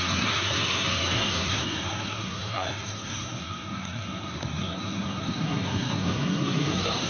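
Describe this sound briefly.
Street traffic.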